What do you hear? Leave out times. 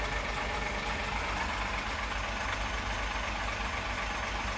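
A 40-foot boat's inboard engine idling with a steady hum, heard from inside the wheelhouse.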